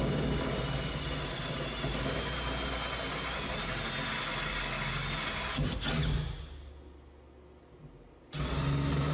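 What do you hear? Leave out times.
Cordless drill boring two holes through the sheet-metal side panel of a CNC machine enclosure.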